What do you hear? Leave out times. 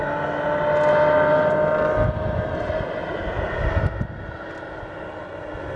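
Radio-controlled scale CH-53A helicopter in flight: the steady whine of its model turbine engine and its spinning rotors.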